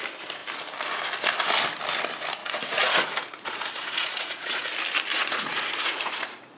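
Fish-and-chip shop paper wrapping crinkling and rustling steadily as the parcel is handled and unwrapped, with a brief lull near the end.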